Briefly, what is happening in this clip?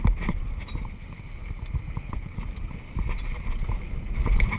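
Downhill mountain bike descending a gravel track.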